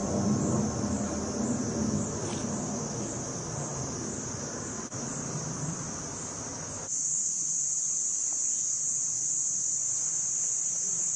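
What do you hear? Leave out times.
Forest insects shrilling in a high-pitched chorus.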